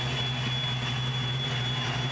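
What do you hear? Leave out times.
Vortech-supercharged 306 ci Ford V8 of a 1992 Mustang idling steadily, with a thin steady high whine over the low rumble.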